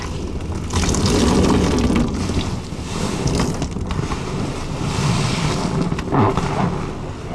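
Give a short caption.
A large car-wash sponge soaked in soapy water and foaming powder cleanser being squeezed by gloved hands.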